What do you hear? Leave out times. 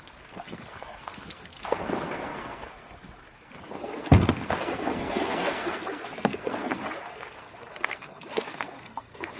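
Kayak paddling: paddle blades dipping and splashing water, with drips and scattered knocks.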